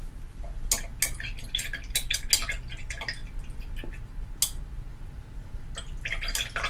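Painting supplies being handled: light clicks and taps in two quick clusters, one about a second in and one about six seconds in, with a single tap between them.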